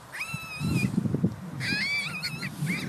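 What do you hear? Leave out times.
Rabbit screaming in distress while held by a ferret: repeated short, shrill squeals in clusters.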